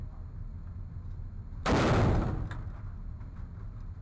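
A single shot from an AK-47 rifle (7.62×39mm) about one and a half seconds in, loud enough to overload the recording, echoing off the indoor range for about a second before dying away.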